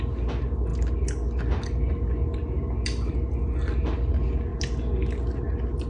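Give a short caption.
A person chewing and biting into a sandwich, with scattered short crunchy clicks of eating. A faint steady hum runs underneath.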